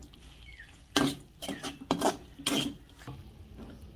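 Stirring chicken in spice paste in a cooking pan: the stirring utensil scrapes and knocks against the pan, about four strokes half a second apart in the middle of the stretch.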